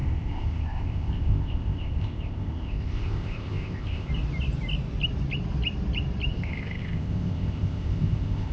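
A bird calling: a run of short rising chirps that quickens, ending in a brief buzzy note, over a steady low rumble from the car.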